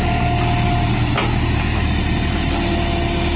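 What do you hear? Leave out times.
Diesel engine of a Kubota tracked skid steer running steadily while its boom holds a wooden pole upright.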